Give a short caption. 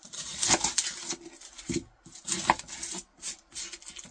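A chef's knife trimming and peeling an onion on a plastic cutting board: about seven irregular knocks of the blade on the board, with scraping and rustling of the papery onion skin between them.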